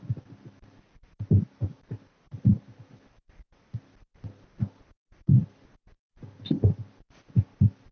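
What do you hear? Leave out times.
Soft, irregular low thumps picked up by an open video-call microphone, about a dozen at uneven intervals, over a faint steady hum.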